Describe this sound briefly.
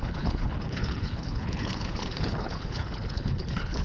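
Mountain bike descending a dirt trail at speed: tyres rolling over the ground and the bike rattling over bumps, with wind buffeting the microphone.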